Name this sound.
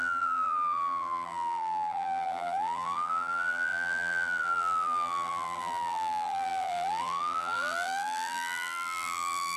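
siren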